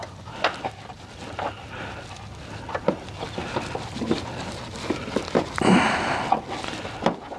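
A wrench tightening a car door hinge bolt: scattered light metallic clicks and taps, a few seconds apart, as the bolt is snugged down.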